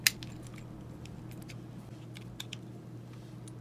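Plastic shell of a Nissan smart key fob being pulled apart by hand: one sharp click as the snap-fit halves come apart, then a few faint plastic clicks and taps as the pieces are handled.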